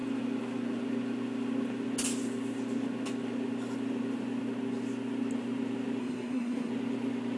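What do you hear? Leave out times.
Steady low mechanical hum, with about a dozen scattered light clicks and taps from puppies moving and playing in a wire crate.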